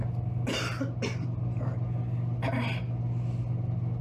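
A person coughing: two sharp coughs about a second in, then a longer cough or throat-clear near the middle. A steady low hum runs underneath.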